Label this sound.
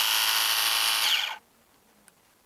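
pressure washer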